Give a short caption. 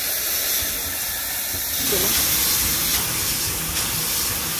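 SNCF 241 P steam locomotive rolling slowly with steam blowing from its cylinder drain cocks.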